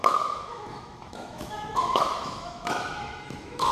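Pickleball rally: paddles striking a hard plastic pickleball back and forth, sharp hollow pocks about once a second, each ringing briefly and echoing in a gymnasium.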